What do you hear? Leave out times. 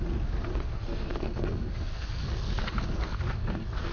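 Wind buffeting the microphone, a loud steady rumble.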